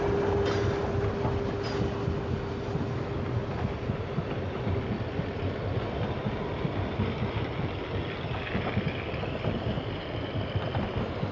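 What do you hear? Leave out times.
750 mm narrow-gauge steam train (locomotive 99 1749) passing close by. First comes the fast, even beat of the locomotive working under steam with a steady tone above it.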